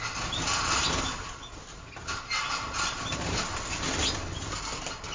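Pet canaries fluttering their wings and moving about in wire cages, in irregular flurries.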